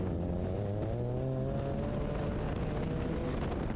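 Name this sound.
buggy engine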